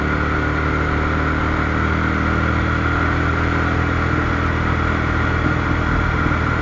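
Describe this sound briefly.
Sport motorcycle's engine running steadily under way in city traffic, heard from the rider's on-board camera with road and wind noise.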